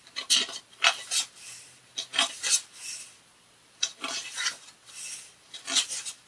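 Glossy pages of a K-pop album photobook being turned by hand: faint, short paper swishes and rubs, about a dozen of them, coming in small clusters.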